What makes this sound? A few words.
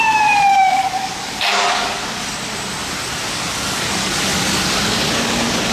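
fire truck siren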